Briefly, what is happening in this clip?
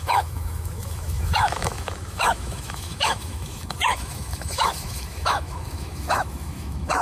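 A dog barking repeatedly.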